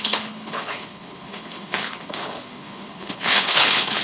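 A plastic bag crinkling and rustling as cubed pork is put into it: a few short rustles, then a louder stretch of crinkling for the last second or so.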